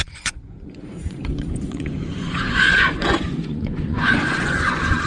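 Crab trap being hauled up out of the water, with a few sharp knocks at first and then water splashing and streaming off it, the sound building from about half a second in.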